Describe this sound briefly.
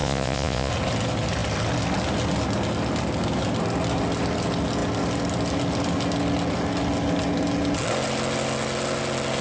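Early Chevrolet Corvette drag car's engine running loud and steady at the starting line.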